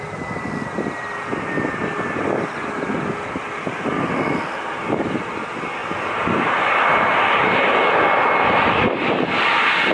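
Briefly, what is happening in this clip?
Airbus A321-200 jet airliner on final approach passing low overhead.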